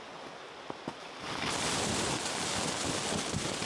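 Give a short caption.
Shallow river running steadily over stones.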